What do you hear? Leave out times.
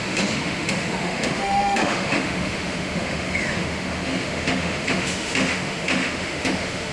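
Construction-site ambience.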